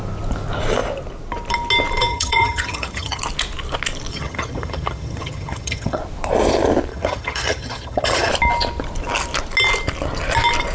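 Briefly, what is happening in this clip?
Close-miked eating: a person biting and chewing a bowl of chicken-offal phở and noodles, many short wet chewing and mouth sounds in a quick irregular stream.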